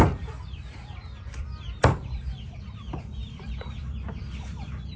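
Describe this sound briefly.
Chickens clucking and chirping in the background.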